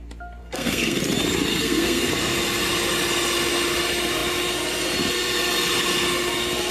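Electric hand mixer switched on about half a second in, its motor whirring steadily as the beaters mix sugar and vanilla into the cookie dough, then switched off near the end.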